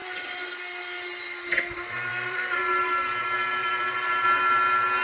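Spiral-bit rotary cutout tool running at high speed while cutting through half-inch drywall in a ceiling; its steady whine changes pitch a couple of times as the cut goes on. A sharp knock about a second in.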